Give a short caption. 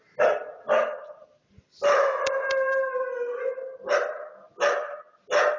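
Dog barking at a person: two quick barks.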